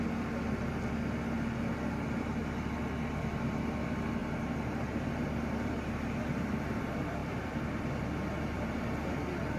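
Mobile crane's diesel engine running steadily, a constant low rumble with a steady hum over it.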